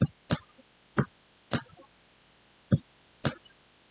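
About seven sharp, irregularly spaced clicks from a pen-input device as handwriting is put down stroke by stroke, with quiet between them.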